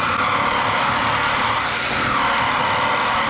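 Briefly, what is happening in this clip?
Electric reciprocating saw with a fresh blade cutting the steel wall of a shipping container.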